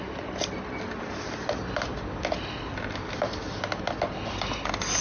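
Small plastic clicks and taps as a lime half is handled and fitted into a plastic hand citrus squeezer, then a short hiss near the end.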